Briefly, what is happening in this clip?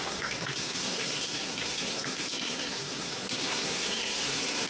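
Breaded lobster pieces deep-frying in hot oil.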